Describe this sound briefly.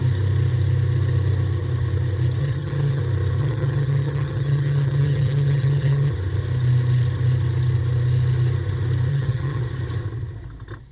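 Unlimited-class race jet boat's engine running with a steady low drone, picked up by a camera mounted on the boat's deck.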